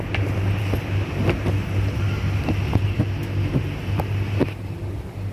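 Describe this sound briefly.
Outdoor street background: a steady low hum, like distant traffic, with light irregular clicks of footsteps as someone walks.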